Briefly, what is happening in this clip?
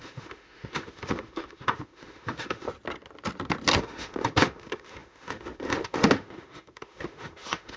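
Cardboard collector box and its clear plastic blister tray being handled and opened by hand: irregular rustling and crinkling of packaging, with scattered sharper knocks and taps.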